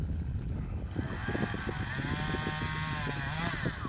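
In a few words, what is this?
wind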